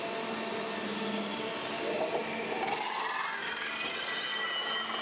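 Metal spinning lathe forming a copper disc over a steel mandrel: the spindle runs steadily while the forming roller presses and rubs along the spinning copper. Whining tones rise in pitch through the middle as the roller works the metal outward.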